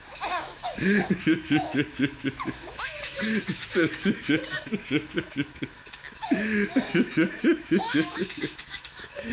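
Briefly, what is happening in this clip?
A man laughing in long fits of rapid, goose-like laughs that follow one after another with short pauses, with a baby laughing along.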